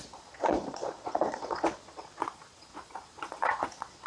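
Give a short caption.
A person chewing a mouthful of potato-tomato gratin with bell pepper close to the microphone: irregular wet chewing and small crunches, with a few louder crunching bites.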